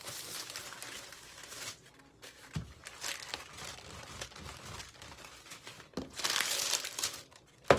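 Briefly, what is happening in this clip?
A wooden rolling pin rolling pie dough on baking paper: the paper crinkles and rustles irregularly under the strokes, with sharp knocks of the pin.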